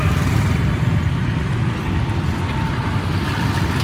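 Steady low rumble of street background noise, mostly road traffic, with no distinct events.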